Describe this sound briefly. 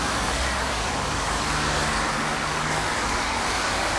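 Steady road traffic noise from vehicles on a nearby street.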